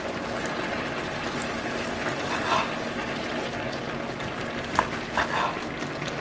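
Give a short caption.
Chef's knife cutting boiled chicken breast on a wooden cutting board.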